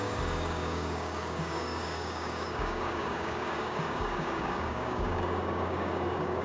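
A motor-driven knife-sharpening machine runs steadily while a steel knife blade is ground against it to put on the edge. The blade contact gives a high hiss that stops a little under three seconds in, and the machine runs on.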